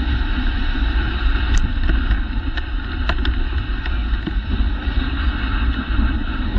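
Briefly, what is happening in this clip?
Steady rushing noise of a dog sled running over a packed snow trail, with wind buffeting the sled-mounted camera's microphone as a deep rumble.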